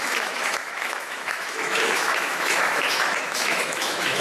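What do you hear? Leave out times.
Audience applauding in a hall.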